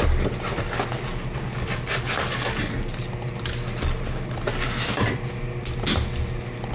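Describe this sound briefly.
Sealed Panini Prizm basketball card boxes being opened by hand: irregular crinkling and tearing of the plastic wrap, with sharp clicks and taps of cardboard flaps and boxes being handled.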